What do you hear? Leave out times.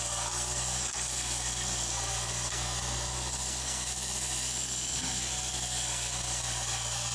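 Diesel engines of a JCB 3DX backhoe loader and a Mahindra 595 DI tractor idling side by side, a low steady running sound with a few small clicks.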